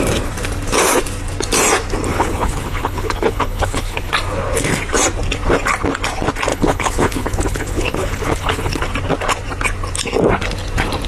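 Close-miked wet, sticky chewing and biting of soft braised pork intestinal fat (cockscomb oil), with many small smacking clicks and louder bursts about one and two seconds in and again near the end. A steady low hum runs underneath.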